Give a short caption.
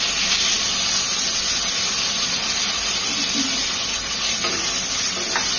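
Chopped tomatoes, onions and spices sizzling steadily in hot mustard oil in a kadhai as they are stirred with a spatula.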